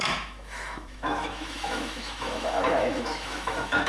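A sharp knock about a quarter second in, then a hot frying pan sizzling steadily on the hob.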